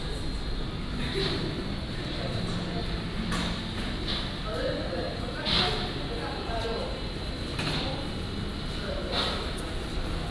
In the bus station hall, Traffic Sound